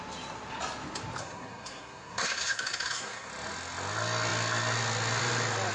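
50 cc scooter engine being started: a short burst of cranking about two seconds in, then the engine catches and runs steadily at idle. It is the first start after a new drive belt has been fitted to its transmission.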